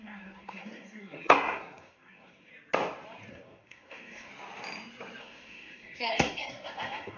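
Large cleaver chopping through a whole roast suckling pig onto a thick round wooden chopping board: three sharp chops, two about one and a half and two and a half seconds in and one near the end.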